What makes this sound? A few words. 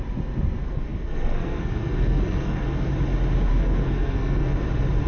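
car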